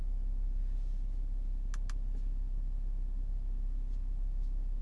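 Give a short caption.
Steady low hum of the Jaguar F-Pace's 3.0-litre V6 diesel idling, heard inside the cabin.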